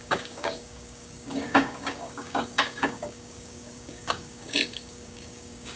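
Scattered light clicks and taps of hands handling the plastic bumper and grille trim of a car's front end, with a faint steady hum underneath.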